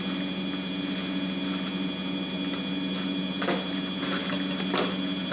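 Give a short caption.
A grey plastic mailer bag being cut with scissors and pulled open by hand.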